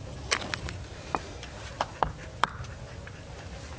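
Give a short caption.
A hatchet chopping small sticks of firewood into kindling: a series of sharp, separate chops, about eight strikes at an uneven pace.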